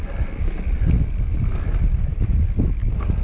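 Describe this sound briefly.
Mountain bike rolling fast down a sandy dirt singletrack: wind rumbling across the bike-mounted action camera's microphone, with tyre noise on the dirt and scattered clicks and knocks from the bike over bumps.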